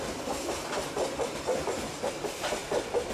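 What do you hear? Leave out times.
Loaded coal wagons of a long freight train rolling past, their steel wheels clattering steadily on the rails.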